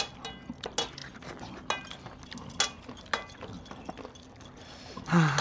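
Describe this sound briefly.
Eating by hand from steel plates: scattered clinks and clicks of metal rings and bracelets against each other and the plates, with chewing and mouth noises.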